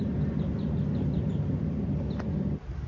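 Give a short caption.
Tow vehicle driving, heard from inside the cabin: steady road and engine noise.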